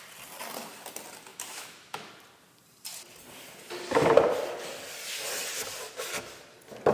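A few knocks and clunks of handling, the loudest about four and a half seconds in and another sharp one near the end.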